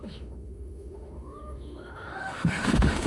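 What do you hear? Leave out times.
Chickens clucking softly.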